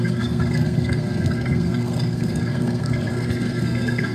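Aquarium tank's circulating water trickling and splashing steadily, over a low, even hum.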